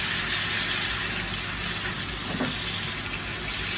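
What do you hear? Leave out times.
Choi sum sizzling as it stir-fries in a stainless steel pan.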